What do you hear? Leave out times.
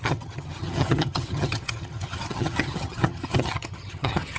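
Irregular knocks, bumps and rustling as cardboard ammunition boxes are shifted around inside a cardboard carton, with handling bumps on the phone.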